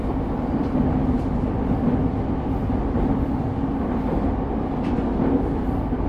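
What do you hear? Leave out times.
Inside a JR East E217-series train car.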